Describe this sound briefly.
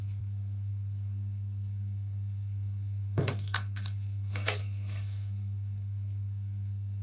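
A steady low hum.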